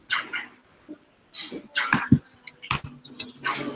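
Sparse, faint computer mouse clicks, the two sharpest about two and three seconds in, with soft faint noises between them.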